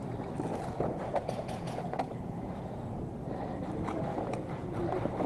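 Scraping and crunching of a player shifting his gear and body on concrete strewn with broken glass and debris, with a few sharp clicks about a second and a half to two seconds in.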